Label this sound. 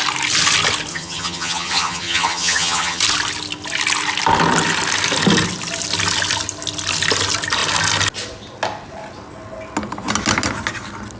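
water tap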